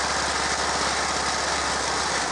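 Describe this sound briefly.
Engine of a 1968 Stothert & Pitt W28 Mk 1 vibrating roller running steadily through its belt drive during a functional test.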